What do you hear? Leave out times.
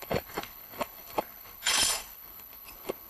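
Kitchen dishes and utensils being handled at the counter.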